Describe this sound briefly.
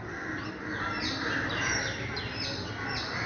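Macaws squawking: harsh, grating calls that come in several bouts.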